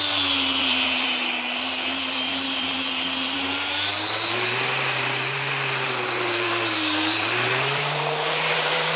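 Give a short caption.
Handheld electric grinder running continuously while it sands a metal surface, its whine wavering as the load changes.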